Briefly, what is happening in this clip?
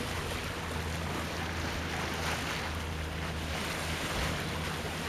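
Wind buffeting the microphone and open-sea water rushing and splashing past a moving sailboat, with a steady low hum underneath.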